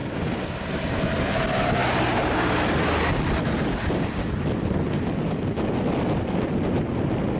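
Highway traffic: small diesel trucks and motorbikes passing, heavily buffeted by wind on the microphone.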